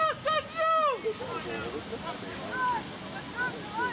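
A loud, high-pitched shout of three drawn-out syllables in the first second, then fainter calls from other voices, with wind rumbling on the microphone.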